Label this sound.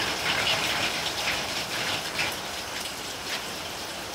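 rain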